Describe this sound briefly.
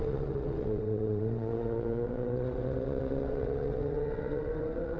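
Motorcycle engine under way, its pitch rising and falling again and again as the rider opens and closes the throttle through the gears, with wind rushing over the microphone.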